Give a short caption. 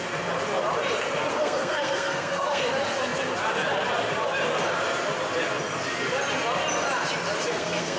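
Indistinct voices of players and spectators echoing around a large sports hall.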